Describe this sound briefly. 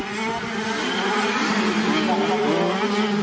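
Several classic 50cc two-stroke motocross bikes racing, their engines revving up and down over one another as the riders work the track.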